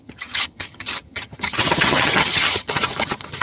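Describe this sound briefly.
A run of close-up taps, clicks and scrapes from food and containers being handled: a knife cutting strawberries on a wooden board, eggs set one by one into a clear plastic egg bin, and cardboard boxes slid into a drawer organizer.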